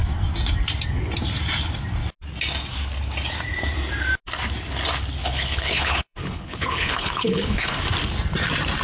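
Hands squishing and turning raw chicken pieces through a thick, wet masala paste with egg: faint sticky squelches and small clicks. The sound drops out briefly three times.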